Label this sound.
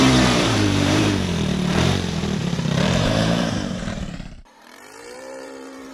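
model airplane engine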